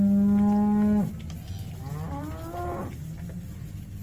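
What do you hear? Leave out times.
Bred heifers mooing, about a dozen calls from several animals.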